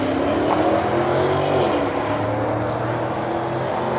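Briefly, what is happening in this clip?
A car engine running steadily with a droning tone.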